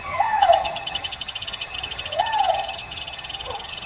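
Insects droning with steady high whines, joined about half a second in by a fast, even chirping trill. Two short calls that rise and then fall in pitch cut through it, with a fainter third near the end.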